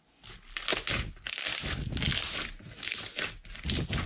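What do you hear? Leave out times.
Thick slime being kneaded, folded and pressed by hand.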